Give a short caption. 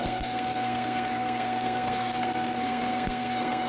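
Stick (shielded metal arc) welding on a steel pipe joint.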